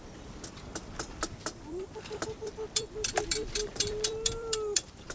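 Wooden practice swords clacking together in quick, irregular strikes. Partway through, a voice calls out over them, first in a quick pulsing run and then in one held note.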